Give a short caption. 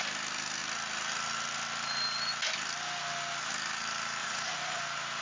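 Boxer 530 mini loader's engine running steadily while its backhoe attachment digs, with a higher whine coming and going several times.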